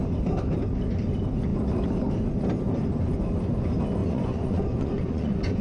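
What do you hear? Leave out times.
A 2 ft gauge steam train running, heard from the wagon behind the locomotive: a steady rumble and clatter of wheels on the track.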